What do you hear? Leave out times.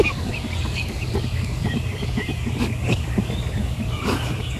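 Wild turkey gobbler scuffling with a strutter turkey decoy: a few sharp thumps and flaps.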